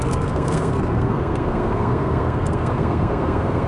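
Steady road and engine noise inside a moving car's cabin at speed, a continuous low rumble, with a few faint crackles over the top.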